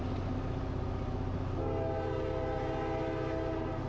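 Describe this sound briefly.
Norfolk Southern EMD diesel locomotive approaching and passing at full throttle.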